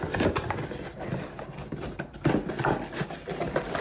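Light knocks and rustles of objects being handled and packed, with the two loudest knocks about two and a half and three seconds in.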